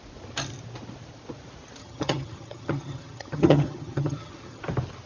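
Footsteps of hiking boots and taps of a trekking pole on a boardwalk deck: a handful of irregular light knocks and clicks, the loudest a little past the middle.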